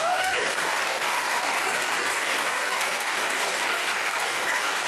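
Studio audience applauding, a dense steady clapping that holds at the same level throughout.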